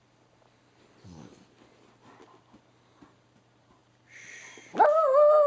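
Puggle howling: after a few faint low sounds, a loud howl starts near the end, rising sharply and then holding its pitch. It is her protest at being told to do tricks.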